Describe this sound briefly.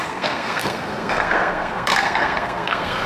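Ice hockey skates scraping and carving on the ice, with about half a dozen sharp clacks of sticks and pucks during a passing drill.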